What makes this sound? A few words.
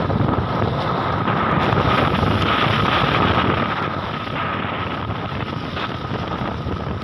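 wind and traffic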